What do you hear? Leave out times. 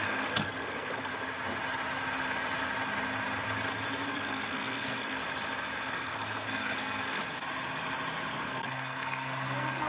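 Metal lathe running steadily, its motor and gearing humming while the cutting tool works the face of a rusty steel coupling plate.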